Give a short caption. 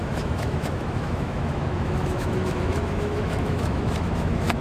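A knife scraping and clicking against the fibrous flesh of a halved jackfruit as it is cut apart, in scattered short sharp strokes over a steady hum of traffic and street-market noise.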